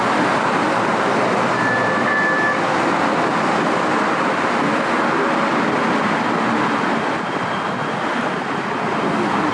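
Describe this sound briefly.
Steady freeway traffic noise, an unbroken rush of tyres and engines.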